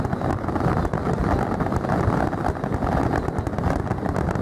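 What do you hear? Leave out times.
Aerial firework shells bursting in quick succession, many booms and crackles running together into a continuous rumble.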